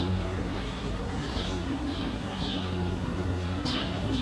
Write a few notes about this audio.
A Saturday afternoon in Berlin-Kreuzberg